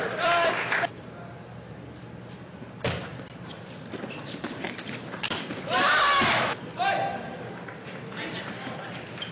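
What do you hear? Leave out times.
Table tennis rallies: the plastic ball clicking off rubber paddles and the table in quick exchanges.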